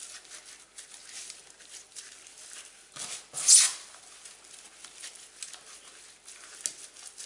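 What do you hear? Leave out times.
A soil-block maker being pushed and scraped through wet, sticky potting compost in a tray as its cells are packed full: irregular scraping and rustling in short bursts, about six of them louder than the rest.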